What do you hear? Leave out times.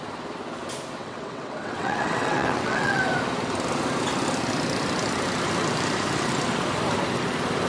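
Busy street traffic: motorbike engines running steadily.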